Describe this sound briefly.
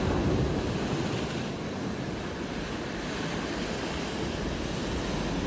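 Rough sea surf breaking over rocks and against a seawall: a steady rushing wash that swells now and then as bigger waves break.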